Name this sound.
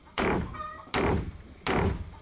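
hammer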